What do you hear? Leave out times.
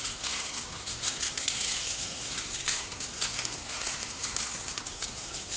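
Dry BBQ rub shaken from a plastic shaker bottle onto raw turkey wings on a plastic tray, making a faint, continuous patter of falling granules.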